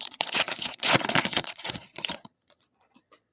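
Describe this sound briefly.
Wrapper of a 2019 Panini football card pack being torn open and crinkled.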